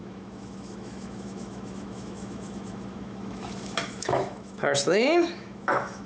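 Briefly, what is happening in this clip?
Hands rubbing dried herbs into a raw leg of goat on a ceramic platter.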